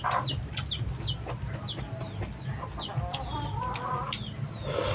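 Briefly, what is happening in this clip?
Chickens clucking, with many short high chirps throughout. A few sudden close noises from handling a plastic tub and eating by hand break in.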